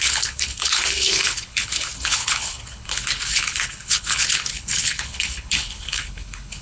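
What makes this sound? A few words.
paper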